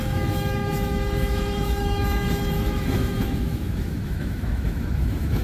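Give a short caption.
Freight cars rolling past close by, with a steady rumble and the clatter of wheels over the rail joints.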